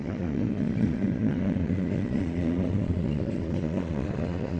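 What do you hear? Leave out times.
BNSF double-stack intermodal well cars rolling past.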